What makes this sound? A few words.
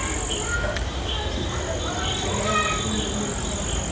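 insect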